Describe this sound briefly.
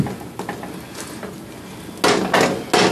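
Plastic spatula knocking and scraping against a glass baking dish while cutting out and lifting a serving of baked enchiladas.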